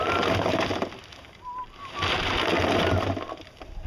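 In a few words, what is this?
concrete mixer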